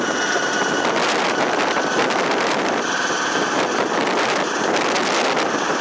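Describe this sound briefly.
Auto-rickshaw riding in traffic: its small engine running steadily under heavy wind and road noise.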